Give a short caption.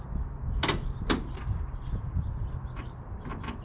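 A car hood being lowered and pressed shut.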